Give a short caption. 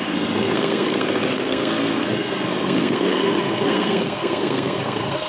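Electric hand mixer running steadily, its beaters whipping chantilly cream until it doubles in volume and holds stiff swirls.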